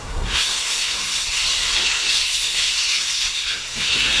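Small steam tank locomotive venting steam in a steady hiss that starts about half a second in and eases briefly near the end.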